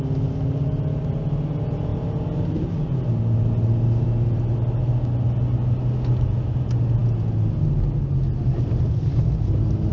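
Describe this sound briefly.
Volkswagen Golf V's 1.4-litre petrol four-cylinder engine running while driving, heard from inside the cabin over road and tyre noise.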